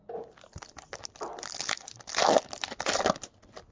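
Foil wrapper of a trading-card pack crinkling and crumpling in the hands, in a run of scratchy bursts for about three seconds.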